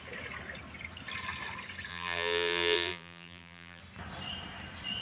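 A cupful of sugar poured into water in a clay pot: a hissing, splashing pour that builds over about two seconds and stops suddenly.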